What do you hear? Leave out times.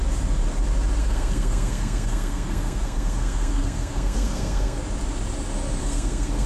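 Low, steady rumble of a car's engine and cabin noise picked up by a dashcam as the car idles and creeps forward.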